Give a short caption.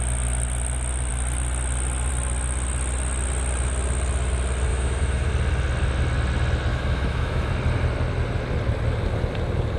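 New Holland L85 tractor's diesel engine running steadily under load while driving a PTO-powered two-stage snowblower through wet, heavy snow.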